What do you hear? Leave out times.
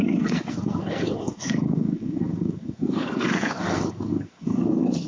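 Domestic cat purring close up, faint.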